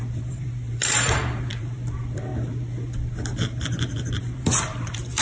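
Drawing tools set down and picked up on a hard tabletop: one sharp clack about half a second in, then a few more clacks and rustles near the end, over a faint steady hum.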